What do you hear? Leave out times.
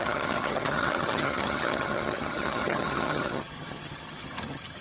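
Wind rushing over the microphone and a dog sled's runners hissing over snow as the sled is pulled along.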